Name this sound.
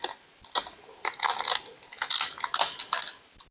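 foil wrapper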